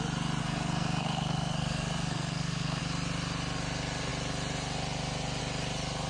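A small engine running steadily with a low, even hum; a short voice cuts in near the end.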